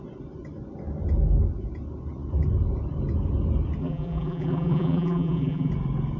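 Mercedes-Benz C-Class cabin while the car parks itself: low rumble of the engine and tyres, swelling as the car moves off about a second in and again just under two and a half seconds in. Throughout, the turn indicator ticks regularly, about one and a half times a second.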